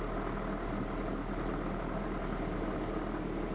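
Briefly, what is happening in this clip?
Cessna 172's piston engine running at low power as the plane taxis, heard from inside the cockpit.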